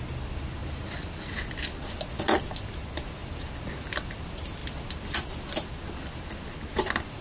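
A small metal makeup pan and its packaging being handled on a tabletop: several sharp, separate clicks and taps. The loudest is nearly two and a half seconds in, and a few more come in the second half.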